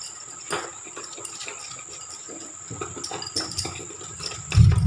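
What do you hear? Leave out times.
Instant besan (gram flour) dhokla batter being stirred in a steel bowl, with scraping and small clinks against the metal, while water is poured in from a steel tumbler.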